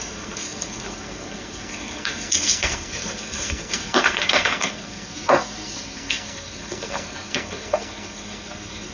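Scattered clinks and knocks of kitchen things being handled, such as dishes, a glass and utensils, with the loudest a single sharp knock about five and a half seconds in.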